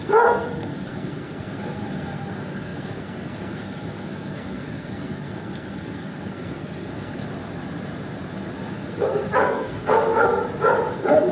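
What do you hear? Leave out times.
Dogs barking in short bursts in a shelter kennel.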